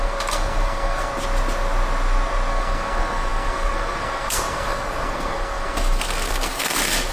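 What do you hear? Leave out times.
A self-inking date stamp clicking as it is pressed onto a paper certificate.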